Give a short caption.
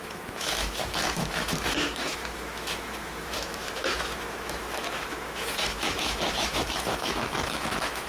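Serrated bread knife sawing through a freshly baked loaf with its crust, in quick back-and-forth strokes that come in several spells.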